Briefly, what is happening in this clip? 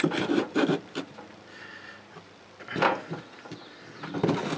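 Wooden molding flask knocked and rattled against the wooden slats of a shakeout tub to break a fresh casting out of its sand mold: bursts of rapid wooden knocks with scraping and loose sand falling, in several spells separated by short pauses.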